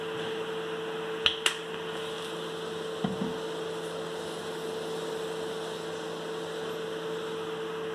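Steady mechanical hum with a held tone, like a running kitchen appliance or fan. Two light clicks come about one and a half seconds in, and a soft knock a little after three seconds.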